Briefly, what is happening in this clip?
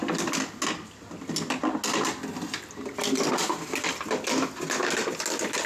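Irregular, rapid clicking and tapping of a husky's claws on a terrazzo stone floor as the dog moves about.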